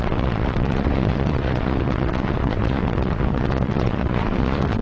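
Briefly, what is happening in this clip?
1967 Pontiac GTO's 400 V8 running at a steady cruise, its exhaust heard from a camera mounted low on the car's side, mixed with heavy wind buffeting on the microphone.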